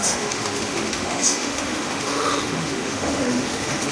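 Indistinct background chatter in a room, with a few light clicks from playing cards being handled, the sharpest about one and a half seconds in.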